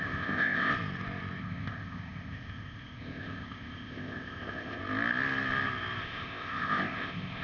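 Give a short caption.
Yamaha motocross bike engine revving up and down as it is ridden round a dirt track, with the pitch climbing and dropping again and again through the gears.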